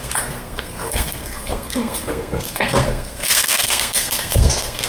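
Plastic snack packaging crinkling in a brief rustle about three and a half seconds in, followed by a soft thump, amid quiet chewing and small handling clicks.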